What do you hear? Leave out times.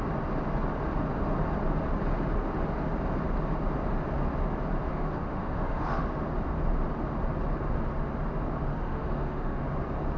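A car driving along a road: steady engine and tyre rumble.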